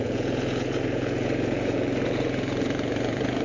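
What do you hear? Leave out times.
A small vehicle's engine running as it drives on a gravel road, over steady road noise.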